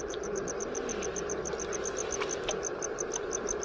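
An insect chirping steadily in a fast, even train of high pulses, about seven a second, over a faint steady background hiss.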